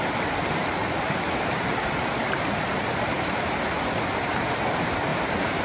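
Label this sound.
creek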